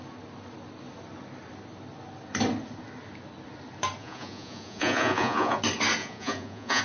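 Steel spatula knocking and clinking against a metal kadai and a steel plate as a deep-fried pastry is lifted out of the oil and set down: one knock about two and a half seconds in, another about a second and a half later, then a quick run of clinks over the last few seconds.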